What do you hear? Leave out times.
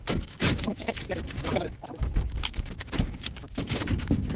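A man's voice mixed with repeated knocks and rattles from sheet-metal water heater casings being handled, over a low rumble.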